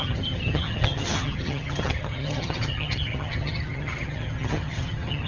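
Small birds chirping faintly in short, high calls now and then, over a low steady rumble.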